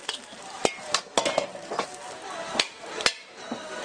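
Metal spatula and ladle clanking and scraping against woks in quick, irregular knocks, over the sizzle of food frying.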